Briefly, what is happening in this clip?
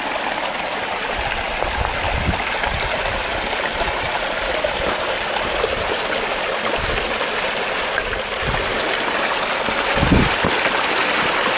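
Small mountain creek rushing and trickling over boulders in a steady wash of water noise.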